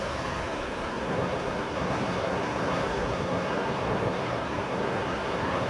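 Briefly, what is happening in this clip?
Steady rushing wind noise of air streaming past the onboard camera of a Space Shuttle solid rocket booster as it descends under its parachutes.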